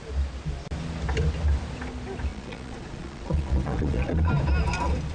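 Uneven low rumble of a small aluminium fishing boat drifting on open water, wind and water against the hull, with scattered small knocks. Voices come in near the end.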